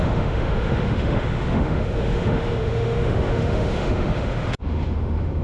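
Hangkai 12 hp outboard motor running steadily as the small boat moves along, with wind buffeting the microphone. About four seconds in it cuts off suddenly to quieter wind noise.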